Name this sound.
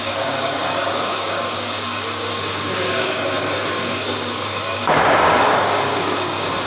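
room noise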